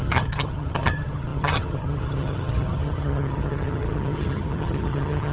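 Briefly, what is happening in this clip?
Heavy truck diesel engine idling steadily.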